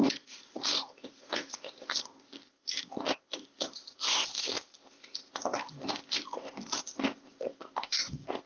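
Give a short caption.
Close-up eating sounds: a person biting and chewing crunchy food, a quick irregular string of crisp crunches and mouth sounds throughout.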